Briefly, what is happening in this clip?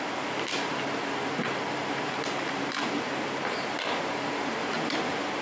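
LEGO Technic plastic pieces clicking and clattering as they are pulled from the puzzle frame and set down on a wooden tabletop: about ten sharp, irregular clicks.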